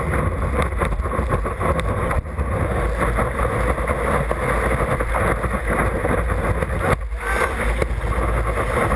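Rushing water and wind buffeting a waterproof camera at the surface of a breaking wave: a loud, steady, noisy rush with a heavy low rumble, dipping briefly about six and a half seconds in.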